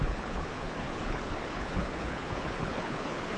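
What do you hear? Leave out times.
Virgin River water rushing steadily through the canyon, a constant even noise.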